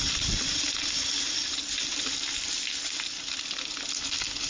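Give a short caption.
Mountain bike tyres rolling over a gritty forest road, making a steady crackling hiss.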